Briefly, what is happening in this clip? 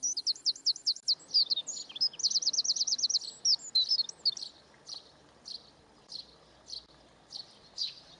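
Eurasian tree sparrow chirping.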